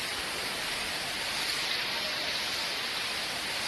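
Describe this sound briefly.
Torrential rain driven by storm wind.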